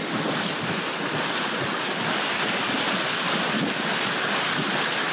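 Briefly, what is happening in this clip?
Ocean surf and wind buffeting the microphone, with horses' hooves splashing through shallow water.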